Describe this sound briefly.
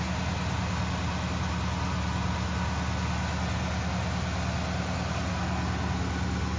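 The truck's freshened-up 350 small-block V8, fitted with an Edelbrock carburetor, idling steadily.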